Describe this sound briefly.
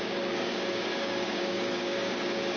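Laser cutter running while it cuts 1/2-inch birch: a steady, even machine hum with two held tones.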